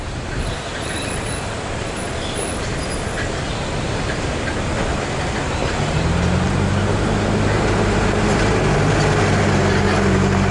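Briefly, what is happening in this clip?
A four-wheel-drive SUV approaching on a gravel road and passing close: engine running with tyre noise on the gravel.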